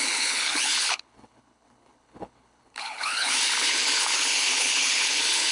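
Cordless drill boring a 1/4-inch pilot hole into a pressure-treated 2x12 board. The motor whine stops about a second in, and after a short pause it starts again about three seconds in and keeps running.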